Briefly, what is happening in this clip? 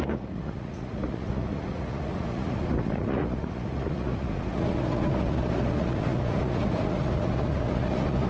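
Wind buffeting the microphone on a car ferry's deck, with a few knocks.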